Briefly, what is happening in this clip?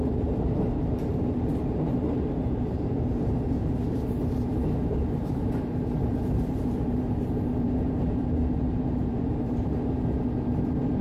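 Steady engine hum and low rumble of a diesel railcar heard from inside the car as it pulls into a station, with a few faint clicks.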